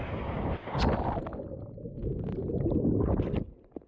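Swimming-pool water heard from a camera plunged underwater: a splash about a second in, then a muffled low rumble and gurgling of bubbles with scattered ticks, fading near the end.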